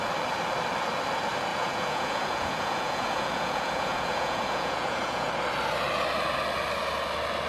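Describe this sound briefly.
Hand-held propane torch burning with a steady hiss as its flame plays on a thermoplastic PPE cable jacket.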